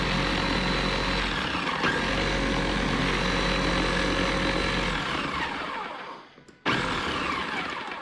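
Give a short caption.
Electric blender running on chimichurri.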